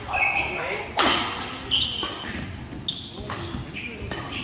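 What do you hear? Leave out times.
Badminton rally.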